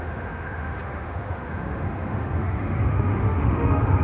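Airbus A320 airliner's jet engines spooling up: a thin whine climbs in pitch and levels off near the end, over a rumble that grows steadily louder, as thrust builds on the runway.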